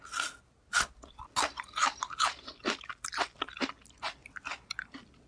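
Close-miked chewing of raw kuruma prawn: an irregular run of short crunching crackles, the loudest about half a second in.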